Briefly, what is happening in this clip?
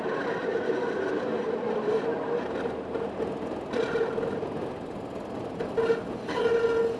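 Steady vehicle noise inside a car's cabin, with a high whine rising slowly in pitch.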